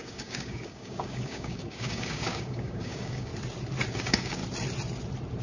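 Bubble-wrap plastic bag rustling and crinkling in irregular crackles as hands pull a packaged box out of it, with one sharper crackle about four seconds in, over a steady low hum.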